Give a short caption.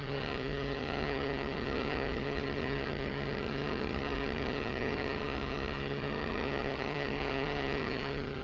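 Honda CRF300L Rally's single-cylinder four-stroke engine pulling under load up a steep dirt-trail climb.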